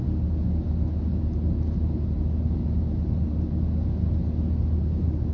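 Steady low rumble of road and engine noise heard from inside a moving car's cabin, unchanging throughout.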